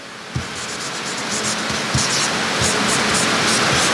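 Felt-tip marker writing Chinese characters on a stack of paper: scratchy pen strokes, with three soft knocks spread through it.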